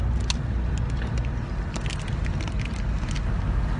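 Steady low rumble of a car cabin, with a few short sharp crunches scattered through it as a crunchy sesame seed snap bar is bitten and chewed.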